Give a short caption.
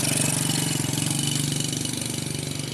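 Small Yamaha underbone motorbike engine running as the bike pulls away carrying two riders and a sheep.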